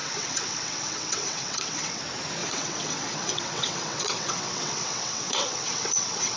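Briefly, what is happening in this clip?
Thread tap turned by hand in a T-handle tap wrench, cutting dry into a worn mount-bolt hole in a Kohler K321's aluminum oil pan to retap it for a bigger bolt: scattered faint clicks and ticks.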